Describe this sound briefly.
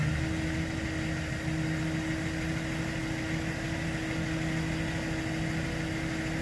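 The tow truck's engine runs steadily, driving the hydraulics that tilt the Trail King TK80HST's hydraulic sliding tail, with a constant mechanical hum.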